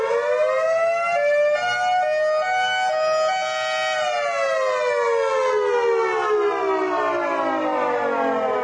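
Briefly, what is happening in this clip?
Miniature 3D-printed Federal Signal Thunderbolt 1003 siren wailing, its horn rotating.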